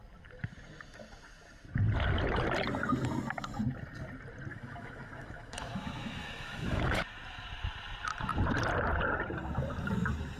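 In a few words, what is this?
scuba bubbles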